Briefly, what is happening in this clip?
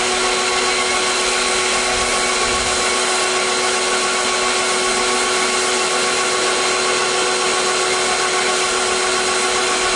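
Sun Joe SPX2598 electric pressure washer running steadily under load, its motor and pump giving a constant whine over the hiss of a MATCC foam cannon spraying snow foam.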